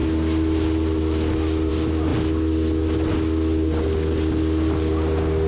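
Small boat's outboard motor running at a steady cruising speed, a constant low drone with a steady higher hum above it.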